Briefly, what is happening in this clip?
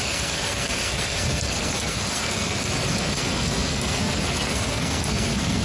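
Steady rain falling in a thunderstorm.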